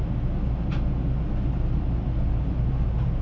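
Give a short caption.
Electric train running along the track, heard from inside at the front window.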